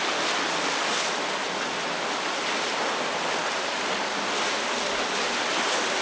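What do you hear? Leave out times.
Waves and surf rushing steadily, with wind noise on the microphone.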